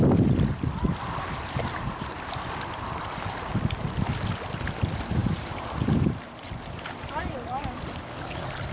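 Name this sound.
wind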